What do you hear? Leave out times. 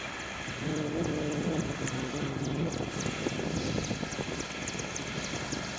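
Airbus A319's CFM56 jet engines at takeoff power as the airliner accelerates down the runway and rotates. A steady broad jet rumble.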